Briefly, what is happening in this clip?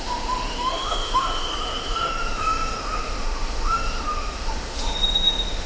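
Birds calling over a steady background hiss.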